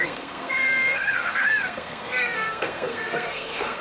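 A young child's high-pitched wordless cries, two of them, about a second in and again past the halfway mark, over the steady rush and splash of river water.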